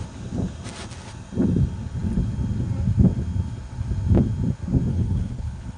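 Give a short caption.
Wind buffeting the microphone in gusts.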